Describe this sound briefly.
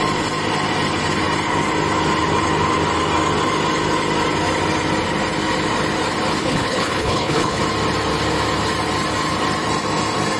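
CNC cutting machine running steadily as it cuts through a stack of corrugated cardboard, an even mechanical noise with a steady whine.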